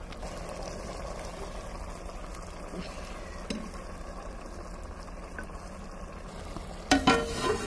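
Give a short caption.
Vegetables sizzling steadily in an open clay pot over a wood fire.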